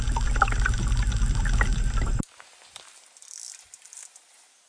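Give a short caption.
Water rushing and bubbling past an underwater action camera's housing as it moves through the water: a steady low rumble with crackling and two sharp clicks.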